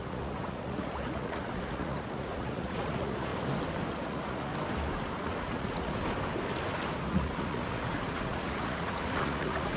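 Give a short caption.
Sea water lapping and splashing around a sea kayak as it is paddled, with wind on the microphone.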